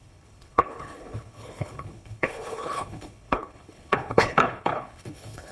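A wooden spoon stirring and scraping vegetables around a pot, with sharp knocks of spoon and food against the pot: one about half a second in and a quick cluster near the end.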